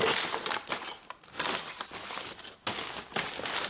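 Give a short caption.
Hands rummaging through a pile of clutter: clothes, tangled cables and bags rustling and crinkling, with irregular short knocks as objects are shoved aside.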